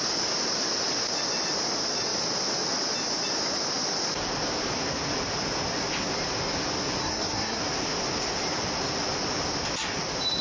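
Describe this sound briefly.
Steady rush of a whitewater river in the gorge below, with a steady high-pitched hiss over it.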